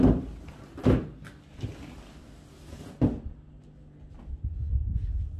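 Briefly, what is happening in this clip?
Large cardboard TV box being knocked and shifted as a plastic-wrapped television is pulled out of it.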